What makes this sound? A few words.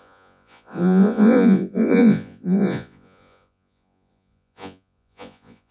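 voice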